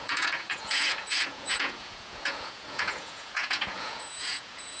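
Cordless drill/driver tightening the burner's mounting screws in a sheet-metal smoker firebox, in a series of short bursts.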